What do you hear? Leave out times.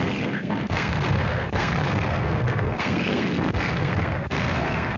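Massed artillery barrage on an archival newsreel recording: dense, continuous heavy gunfire that starts abruptly a moment in, with no single shot standing out.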